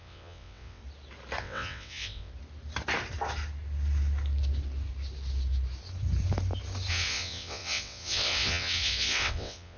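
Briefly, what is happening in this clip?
Camera handling while walking through tall grass.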